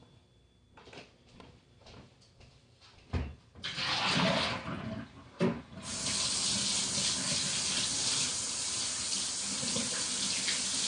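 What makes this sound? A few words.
water tap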